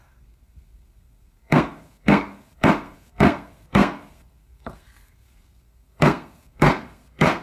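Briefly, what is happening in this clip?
Small hammer striking a rivet setter to set a double-cap rivet through a leather strap on a wooden board.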